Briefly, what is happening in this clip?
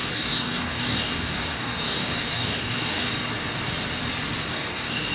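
Diesel railcar rolling slowly into a station, its wheels squealing in high, thin tones over the low rumble of the running gear.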